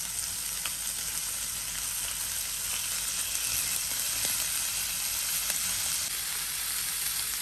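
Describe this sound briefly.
Pork belly–wrapped cherry tomato skewers sizzling in a nonstick frying pan.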